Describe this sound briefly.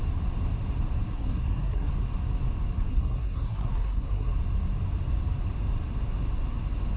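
Steady road and engine noise inside a moving car's cabin: a constant low rumble of tyres and engine at cruising speed, even in level throughout.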